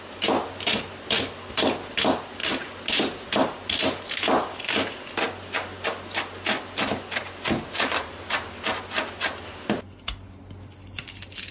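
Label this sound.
knife chopping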